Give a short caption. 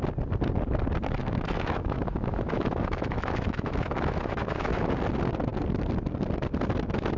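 Ranger bass boat running fast across open water: heavy wind buffeting on the microphone over the steady sound of the outboard motor and the hull on the water.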